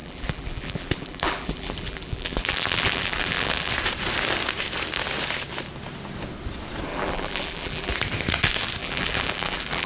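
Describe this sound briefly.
Fresh BSN gym chalk blocks, coated in pigment powder, being crushed: steady crumbling and gritty crunching, broken by a handful of sharp, louder crunches as pieces snap.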